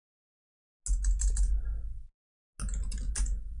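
Typing and clicks on a computer keyboard in two short stretches over a low hum, with dead silence between them.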